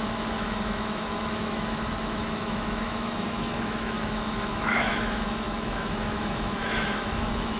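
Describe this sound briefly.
Quadcopter drone hovering, its propellers giving a steady buzzing hum with many layered tones, as it hangs low waiting to be hand-landed.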